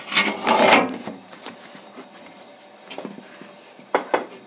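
Handling noise at a cluttered workbench: a loud scraping rustle lasting about a second, then a few sharp knocks as things on the bench are moved.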